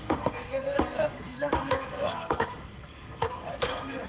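Meat cleaver chopping beef on a thick wooden chopping block: about seven sharp, irregularly spaced chops, with voices in the background.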